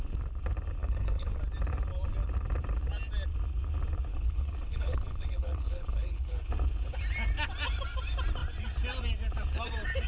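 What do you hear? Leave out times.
Air-cooled VW Beetle flat-four engine running under way, heard from inside the cabin as a steady low rumble.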